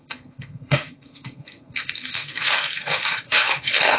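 A few light clicks and a tap as trading cards are handled, then a hockey card pack's foil wrapper crinkling as it is torn open, in two spells, the second starting sharply near the end.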